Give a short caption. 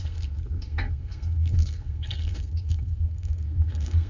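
Metal spoon scooping and spreading a moist vegetable-and-potato boolani filling onto rolled dough: soft squishing with scattered scrapes and taps of the spoon. A steady low rumble runs underneath.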